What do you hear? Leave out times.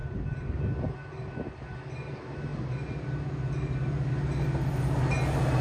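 Metra commuter train of bilevel coaches passing.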